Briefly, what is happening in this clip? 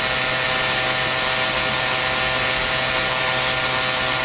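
Steady electrical hum with several high, even tones, broken by a few faint ticks of a wooden stick stirring inside a small plastic lotion bottle.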